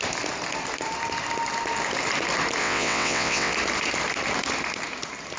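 Audience applauding: dense clapping that eases off a little near the end.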